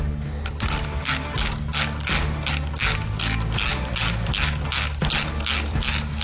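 Small hand ratchet with a hex bit turning the clamp screws of a motorcycle handlebar clutch-side control. Its pawl gives a quick rattle of clicks on each back-swing, about three a second, starting about half a second in.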